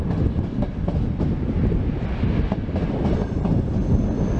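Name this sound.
train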